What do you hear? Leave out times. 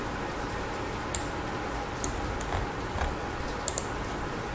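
Computer mouse clicking.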